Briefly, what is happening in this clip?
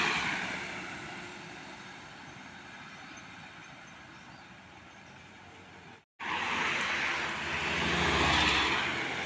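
Diesel trucks passing close by on a highway one after another, each one's engine and tyre noise swelling and fading away; four pass-bys in all, with two abrupt cuts between them.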